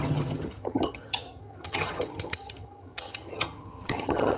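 A run of sharp, unevenly spaced clicks and light metallic knocks at a gas stove: the burner knob turned and clicking its igniter, and the metal rice pot handled on the grate, with the loudest knock near the end.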